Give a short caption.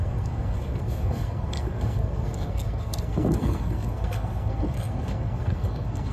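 Close-up eating sounds of a person biting into and chewing a dumpling.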